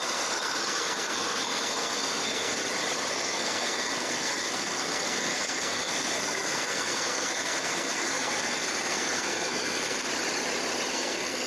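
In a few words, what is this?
tractor engine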